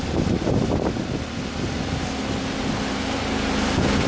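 Flood-swollen river rushing past, with wind buffeting the microphone; a steady low hum comes in about halfway through.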